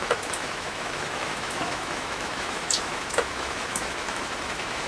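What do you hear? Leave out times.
Rain falling steadily on the fabric roof of a pop-up ice-fishing shelter, heard from inside, with a few sharper drop ticks.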